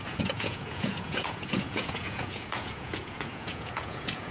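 A small child's quick footsteps in sandals on a concrete floor: a run of light, irregular taps.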